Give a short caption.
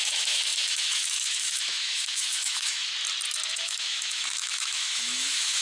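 Screwdriver turning a screw inside a halogen auxiliary light's housing: a run of small, quick clicks and scrapes of metal on metal and plastic, in two spells, over a steady hiss.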